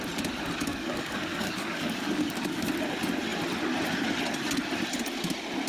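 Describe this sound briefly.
3½-inch gauge live-steam model locomotive 'Charles', a Penrhyn Quarry Railway engine, running along a ride-on track, heard from the driving seat: a steady running noise with scattered sharp clicks.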